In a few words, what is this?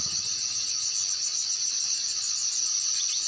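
nestling bird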